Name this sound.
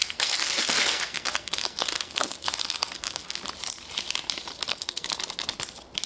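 plastic packaging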